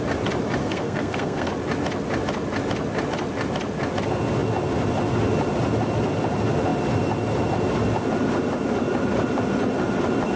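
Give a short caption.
Heidelberg Speedmaster sheet-fed offset printing press running with sheets feeding through it.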